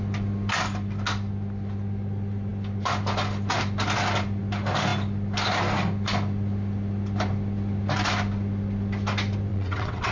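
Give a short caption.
Aluminium multi-position folding ladder being unfolded and set up.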